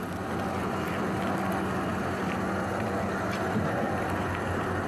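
Trailer winch running steadily under load, dragging a log onto a utility trailer.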